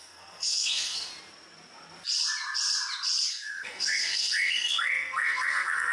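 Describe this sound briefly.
A caged siri-siri songbird singing at full voice: a string of loud chirps and harsh notes, with quick runs of repeated notes in two stretches.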